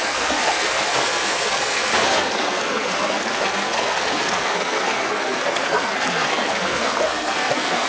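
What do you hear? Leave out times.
Small rocky woodland stream running over stones: a steady, loud rush of flowing water that starts suddenly.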